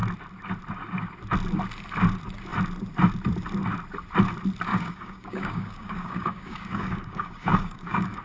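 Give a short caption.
Water slapping and splashing against the hull of an Optimist dinghy sailing through chop, in irregular knocks, with wind buffeting the microphone.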